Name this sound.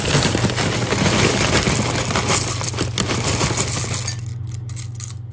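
pouring cereal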